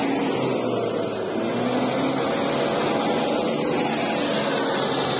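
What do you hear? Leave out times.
Toyota Land Cruiser LJ79's four-cylinder diesel engine running hard under load while the truck is winched out of deep mud, its pitch rising and falling slowly.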